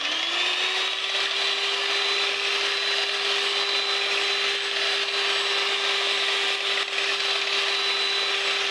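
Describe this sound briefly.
Electric hand beater whipping eggs until frothy.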